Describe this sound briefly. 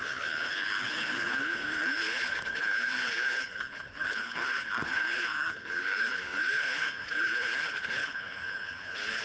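Two-stroke enduro dirt bike engine heard up close from a camera mounted on the bike, its pitch rising and falling as the throttle is worked over the trail. A steady high whine sits over it throughout.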